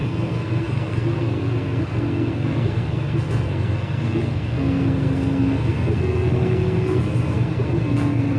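Creality 3D printer printing a first-layer test pattern: a steady fan hum with the stepper motors whining in short tones that jump to a new pitch each time the print head changes speed or direction.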